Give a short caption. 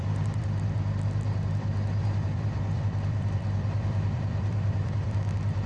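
Scania Citywide LE 12M city bus under way, heard from inside the passenger cabin: a steady low engine drone with road and tyre noise.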